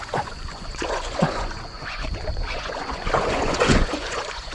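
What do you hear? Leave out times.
River water rushing and splashing around a wading angler fighting a hooked salmon, with irregular splashes.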